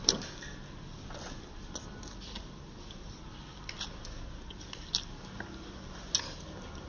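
Eating sounds at a plate: short sharp clicks and taps of chopsticks and a spoon against a ceramic plate, about one a second, with soft chewing, over a faint low hum.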